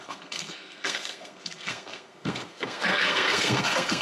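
Cardboard box being opened by hand: flaps and a cardboard insert scraping and rubbing against each other, with a few light knocks. The scraping is soft at first and louder for about a second near the end.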